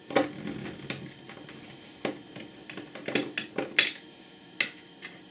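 Screwdriver working the power supply's mounting screws loose inside a metal switch chassis: a scattering of light clicks and small metallic taps.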